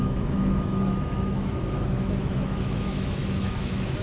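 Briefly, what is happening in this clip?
Suburban electric train at an underground station platform, a steady low hum.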